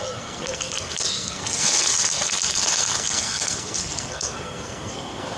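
Outdoor woodland ambience with rustling noise and a couple of sharp clicks, over faint distant bird notes.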